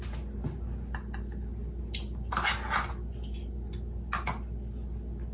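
Butter and chopped garlic heating in a small stainless saucepan on a gas burner, crackling softly with a few brief spitting sizzles about halfway through, over a steady low hum.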